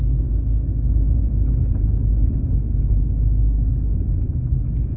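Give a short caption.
Steady low rumble of a car's engine and tyres heard from inside the cabin while it drives at low speed.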